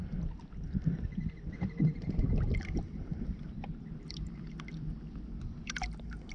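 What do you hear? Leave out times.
Water sloshing and trickling as a weak largemouth bass is swept back and forth at the side of a boat to push water over its gills, under a low, uneven rumble.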